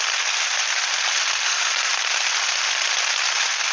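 Heavy rain falling steadily on the tent and its plastic-sheet tarp, heard from inside the tent: a dense, even hiss full of small sharp taps from individual drops.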